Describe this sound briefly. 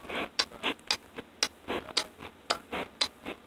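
Steady ticking.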